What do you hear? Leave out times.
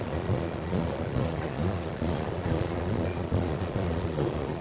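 Steady rumble of a moving passenger train's wheels on the rails, heard from aboard the train, with a dense run of small clicks and rattles throughout.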